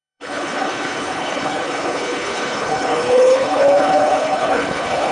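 Trenitalia ETR104 'Pop' electric multiple unit moving slowly along a station platform. Its traction equipment whines under a steady running noise, with one whine rising in pitch as the train picks up speed. The sound cuts out for about half a second near the start, then begins again.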